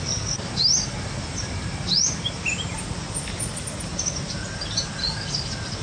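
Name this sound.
bird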